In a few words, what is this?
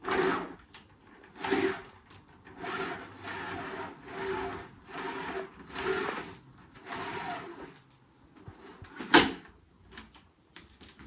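vacuum cleaner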